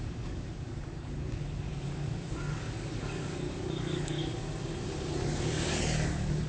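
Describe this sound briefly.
A motorcycle passing close by.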